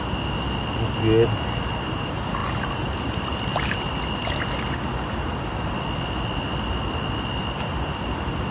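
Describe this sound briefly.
Steady chorus of night insects, crickets or katydids, over faint water sloshing and dribbling as a large flathead catfish is held upright in shallow water to recover before release.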